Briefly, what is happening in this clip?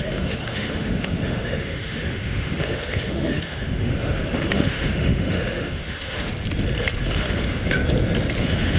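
Mountain bike riding down a dirt trail, heard from a camera on the rider: a steady low rumble of tyres and wind on the microphone, with scattered clicks and rattles from the bike.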